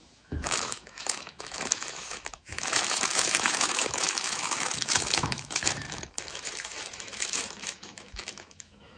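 Thin clear plastic wrapping crinkling as hands grip and turn a folded umbrella inside it. The crinkling starts about half a second in, runs densest through the middle and dies away near the end.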